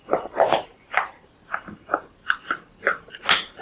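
Thick, frothy gram-flour batter raised with fruit salt being poured from a glass bowl into a steel pot: a scatter of faint, irregular wet clicks and plops, about a dozen, with one sharper click about three and a half seconds in.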